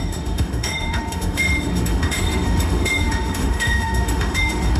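CSX freight train's diesel locomotives rumbling past at close range over a street crossing, while a grade-crossing bell rings steadily, two to three strikes a second.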